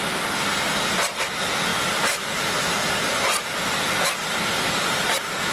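Steady hiss of workshop machine noise, with about five light knocks about a second apart as a board is slid along a miter saw fence.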